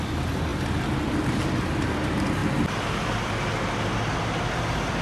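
Steady rumble of semi-truck diesel engines idling and moving around a truck stop. The sound changes abruptly about two and a half seconds in.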